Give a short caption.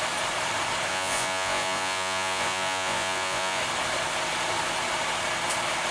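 Aerial bucket truck's engine running steadily to drive the hydraulics that raise the boom. A steady whine sits over the engine noise.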